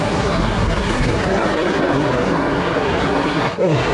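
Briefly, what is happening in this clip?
Sea surf washing on the beach, a steady rushing noise, with wind buffeting the microphone.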